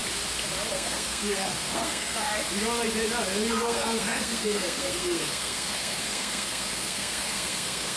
Unnamed Road, Dodgeville, WI, USA - Saturday at Stephens Falls
Families taking pictures and playing in the water underneath Stephens' Falls in Governor Dodge State Park. Recorded with a Tascam DR-40 Linear PCM Recorder.